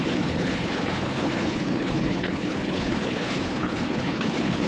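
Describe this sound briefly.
Wind and rushing water around a sailboat under way, with the auxiliary engine running steadily underneath while motor sailing.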